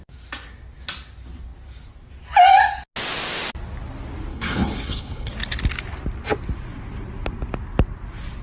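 A short, loud pitched cry about two and a half seconds in, followed by a half-second burst of TV static. After the static comes a rustling noise with several sharp clicks.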